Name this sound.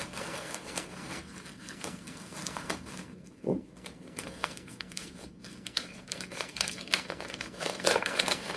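packing paper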